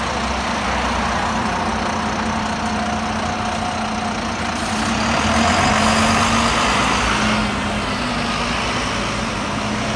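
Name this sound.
bus engine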